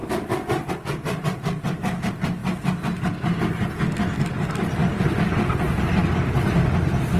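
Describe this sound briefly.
A train running by.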